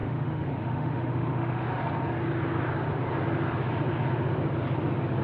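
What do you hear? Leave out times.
Diesel locomotives at the head of a loaded coal train, running with a steady low engine drone.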